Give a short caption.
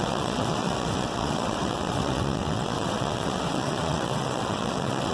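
Waterfall pouring over rock ledges into a whitewater stream: a steady rush of falling water.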